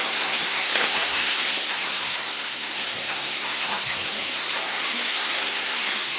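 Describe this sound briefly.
A large volume of water pouring in a steady stream from a tipped cement mixer drum, splashing over a seated man and onto the ground.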